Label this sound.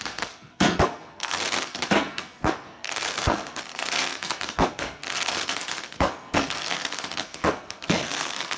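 firework barrage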